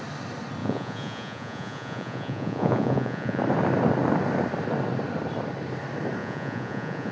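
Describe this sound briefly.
An Airbus A320neo taxiing, its CFM LEAP-1A turbofans at low thrust: a steady engine rush.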